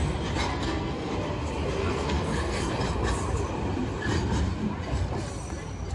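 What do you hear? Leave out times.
Container freight train's flat wagons rolling past.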